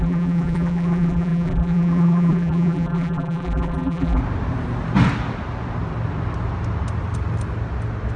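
Steady low workshop hum with one sharp clink about halfway through and a few light clicks afterwards, from a screwdriver and its bit being handled while bolts are driven into a steering column.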